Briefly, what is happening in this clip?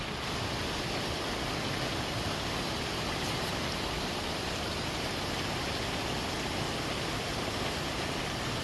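Mountain stream and small waterfall rushing over rocks: a steady, even roar of falling water.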